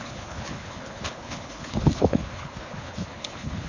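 Footsteps of a person walking on outdoor ground, with rustling from the hand-held phone. A short louder cluster of sounds comes about halfway through.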